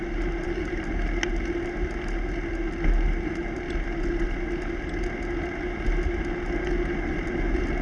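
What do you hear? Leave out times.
Steady rolling noise of a bicycle riding along a road, its tyres and drivetrain humming, with wind buffeting the microphone in a low rumble.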